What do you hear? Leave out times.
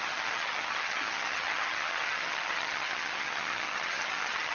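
Sustained audience applause, steady and unbroken, with many hands clapping at once.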